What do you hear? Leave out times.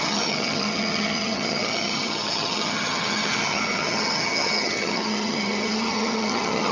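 Kirby upright vacuum cleaner running steadily while pushed back and forth over thick carpet, a steady motor hum under the rush of suction air.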